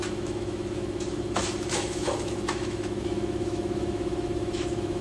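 Rusted sheet-metal pieces of an old truck cab corner knocking and clattering onto a concrete floor, in a cluster of knocks about one and a half seconds in and a few single knocks after, over a steady mechanical hum.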